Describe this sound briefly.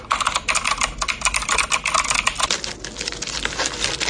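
Typing on a computer keyboard.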